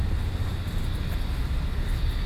鹽埕區新化里, Kaoshiung City - Morning pier
Birds singing, Morning pier, Sound distant fishing, People walking in the morning
14 May, 06:24